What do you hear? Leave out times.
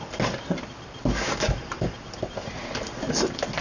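Scissors working at packing tape on a cardboard parcel: irregular clicks, snips and knocks of the blades and hands against the box.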